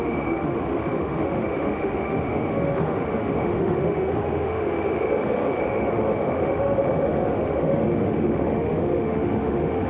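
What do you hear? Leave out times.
Tokyu 8500-series electric train heard from inside a passenger car.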